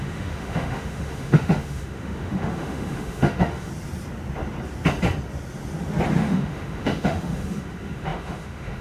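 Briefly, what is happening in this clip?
Kintetsu 2430 series electric train running, heard inside the passenger car.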